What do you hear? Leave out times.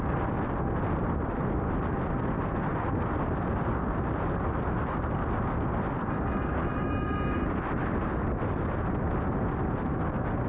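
Steady wind buffeting on the microphone of a moving motorcycle, with the ride's rumble underneath.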